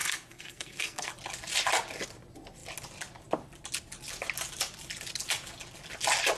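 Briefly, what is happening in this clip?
Trading-card packs and cards being handled on a table: wrappers crinkling and rustling in short irregular bursts.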